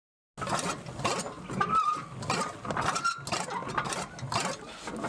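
Hand-cranked chaff cutter being turned, its iron flywheel and blades clanking and chopping fodder in a quick run of strokes, about three a second, with short metallic squeaks. It starts about half a second in.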